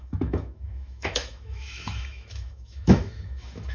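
Light knocks and clicks of a solder reel and LED strip tape being handled on a tabletop: several scattered through, the sharpest about two and a half seconds in, over a low steady hum.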